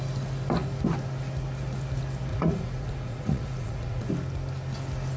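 Young coconut strips being stirred in coconut milk in a non-stick pan, with the spatula knocking against the pan about five times over a steady low hum.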